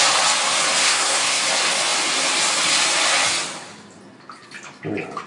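Water spraying from a pull-out kitchen tap onto a parrot in a stainless steel sink, a steady hiss that cuts off about three and a half seconds in as the tap is shut; then a few small splashes and drips.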